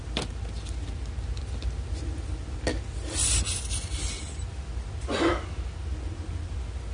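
Mostly near silence, with a few faint clicks and two brief soft rustles of fingers rubbing and pressing paper, the louder one about three seconds in.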